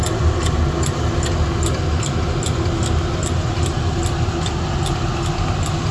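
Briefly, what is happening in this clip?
Howard Miller 612-437 mantel clock's movement ticking steadily with evenly spaced ticks, over a steady low rumble.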